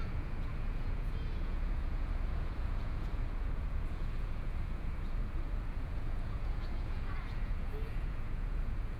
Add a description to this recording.
in the Park, Mother and child, Traffic Sound, Motorcycle Sound, Birds singing, Binaural recordings, Zoom H4n+ Soundman OKM II